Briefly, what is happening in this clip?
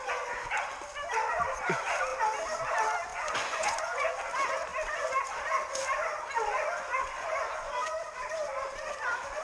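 A pack of scent hounds giving tongue together, with many overlapping barks, bays and yelps: the cry of running hounds on a wild boar's trail.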